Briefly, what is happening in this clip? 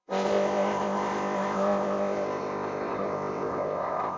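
Small outboard motor driving an inflatable boat at steady throttle, a steady drone with an even pitch.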